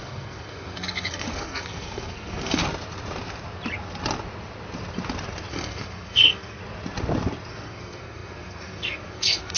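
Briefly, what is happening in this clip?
Budgerigars calling in short chirps, with scattered rustles and knocks.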